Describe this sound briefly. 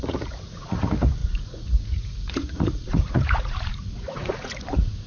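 Kayak paddling.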